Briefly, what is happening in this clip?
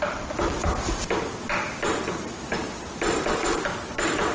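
Knife mincing garlic on a cutting board.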